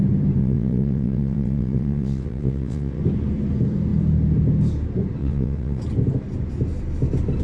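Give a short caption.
Steady low rumble of a vehicle's engine and tyres heard from inside the moving vehicle.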